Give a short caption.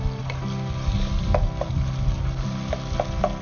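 Marinated boneless chicken frying in oil in a pan, sizzling steadily as it is stirred, with repeated irregular clicks of the utensil against the pan.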